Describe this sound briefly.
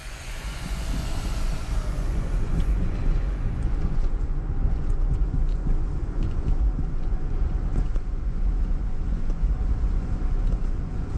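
Engine and road noise of a moving camper van heard inside its cab.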